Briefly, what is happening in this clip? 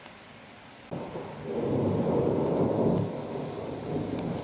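Thunderstorm at night: steady rain hiss under rolling thunder.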